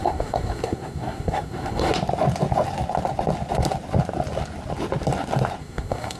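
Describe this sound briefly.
Fluffy slime made with shaving cream being stirred with a plastic stirrer in a plastic party cup: a run of irregular clicks and soft squelches as the stirrer works the thick mixture and knocks the cup walls.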